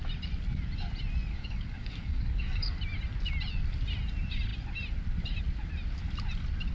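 Small birds calling in short, quick, curving chirps, several a second and irregular, over a steady low rumble of wind on the microphone.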